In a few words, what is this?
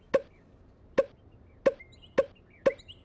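bird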